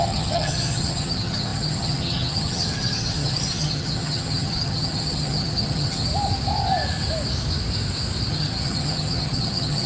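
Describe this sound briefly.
Forest ambience: insects trilling steadily on a high note.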